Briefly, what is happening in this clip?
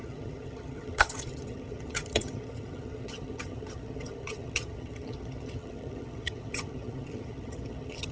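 Scattered light clicks and scrapes of a metal blade and tools against an iPhone's cracked back glass and the metal clamp holding it as glass fragments are picked off.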